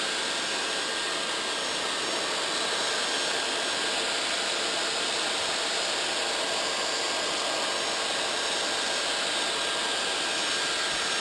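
Small electric belt sander running steadily while a wooden twig is pressed against its belt to round the end, a continuous motor-and-sanding noise.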